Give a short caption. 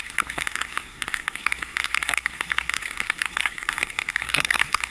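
Heavy rain, with drops striking the camera's housing close up as a dense, irregular patter of sharp ticks over a faint hiss of rainfall.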